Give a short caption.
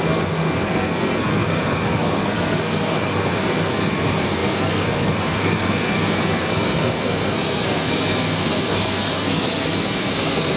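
A 200 series Shinkansen train running alongside the platform.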